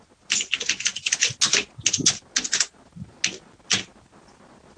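Typing on a computer keyboard: a quick run of keystrokes for about two and a half seconds, then two single key presses, stopping about four seconds in.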